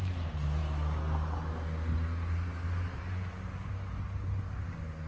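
A car driving along the street, a low engine hum with tyre noise, fading as it moves away.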